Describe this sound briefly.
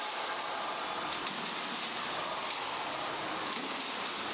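Two-wave guardrail roll forming machine running, galvanized steel strip feeding over its guide and through the forming rollers: a steady, loud mechanical noise of metal running over metal, with faint steady tones and scattered light clicks.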